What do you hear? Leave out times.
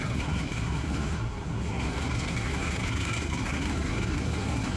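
Diesel-electric locomotive engine running at idle.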